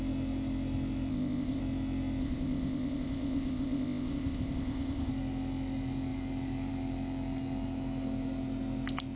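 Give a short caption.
Small ultrasonic cleaner running.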